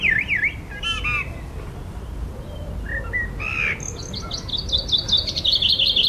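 A small bird singing: a quick warbling phrase at the start, a few short chirps, then a fast trill of rapid high notes over the last few seconds.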